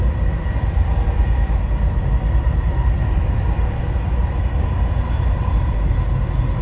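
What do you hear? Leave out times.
Dubai Metro train running between stations, heard from inside the carriage.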